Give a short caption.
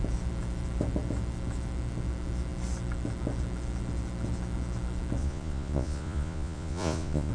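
Steady low room hum, with a few faint short scratches and taps of a marker writing on a whiteboard.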